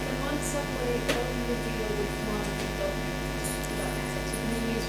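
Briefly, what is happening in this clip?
Steady electrical mains hum from the sound system, with a faint, distant voice underneath: an audience member asking a question off-microphone.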